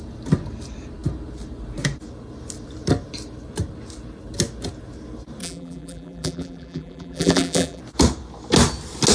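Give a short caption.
Countertop blender puréeing banana chunks with milk.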